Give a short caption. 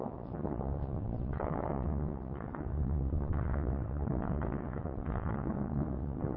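Continuous distant gunfire over a city: an irregular stream of shots and heavier booms that echo, over a steady low rumble.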